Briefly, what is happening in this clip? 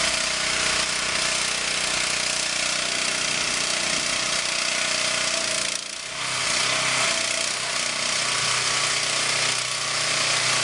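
Hydraulic lift rig on a container-delivery trailer running while it raises a portable storage container, a steady mechanical drone with a held whining tone.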